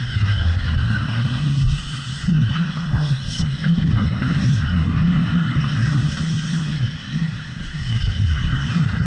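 Underwater sound of scuba divers heard through the camera housing: a muffled low rumble with the bubbling of regulator exhalations, swelling and fading unevenly, loudest about two seconds in.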